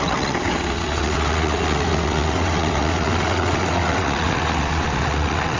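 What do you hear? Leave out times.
Shantui SD22 crawler bulldozer's diesel engine running under load as it pushes dirt with its blade: a steady low drone, with a high whine that drops in pitch several times and climbs back.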